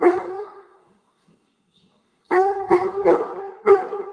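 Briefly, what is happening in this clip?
A Weimaraner barking over and over at a housefly, in singles and quick pairs.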